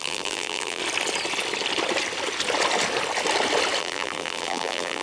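Water from a hose pouring steadily into a plastic basin of soapy water. From about halfway in it is joined by irregular splashing as a small toy is swished in the basin.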